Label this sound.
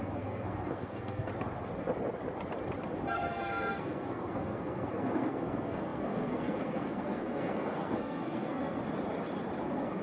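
miniature train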